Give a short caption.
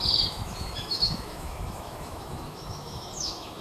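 Male common reed bunting singing.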